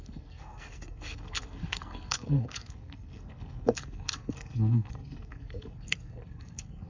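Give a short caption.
Close-up mouth sounds of a person chewing and biting into sticky braised pork: wet smacking clicks throughout, with a few short hummed murmurs.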